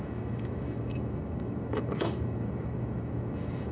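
A bar clamp being set and tightened onto an MDF router guide jig: light handling noise and one sharp click a little after two seconds in, over a steady low hum.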